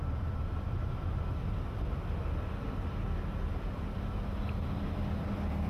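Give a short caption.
Steady background rumble with a low hum.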